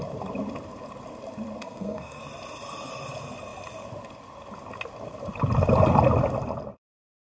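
Water sound, a noisy wash with scattered clicks. It swells louder about five and a half seconds in, then cuts off abruptly about a second later.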